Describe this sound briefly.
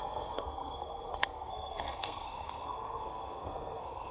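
Steady, high-pitched drone of a tropical insect chorus.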